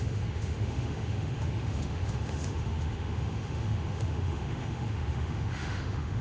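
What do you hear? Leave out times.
Steady low rumble of wind buffeting the microphone, with a few short rustles and scrapes from the cast net being handled.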